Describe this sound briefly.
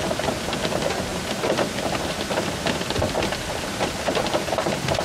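Gentle rain pattering on the roof and glass of a parked Škoda car, heard from inside the cabin: a dense, steady run of small drop ticks.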